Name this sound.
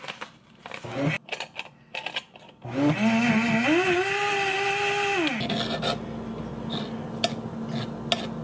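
blender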